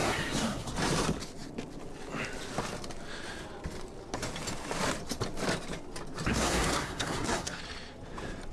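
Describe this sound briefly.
Scrap metal clanking and clattering as a plastic bin of steel bits is tipped and sorted into a pickup truck's loaded bed: a run of irregular knocks.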